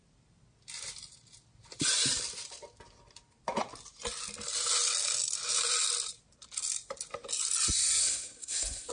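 Small beads rattling and sliding around inside a tin box and pouring out into a glass dish, with clinks of the tin. It starts about a second in, after a quiet opening, and comes in stretches, loudest near the middle and again near the end.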